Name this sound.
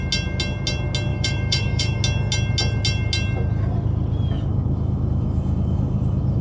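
crossing bell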